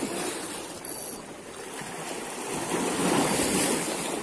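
Waves washing against a rock breakwater, a steady wash of water noise that swells about three seconds in.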